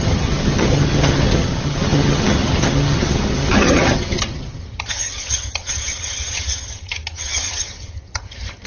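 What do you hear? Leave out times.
Electric motors and plastic gear train of a CaDA LEGO Technic RC buggy chassis running, a steady whirring hum with rattling gears.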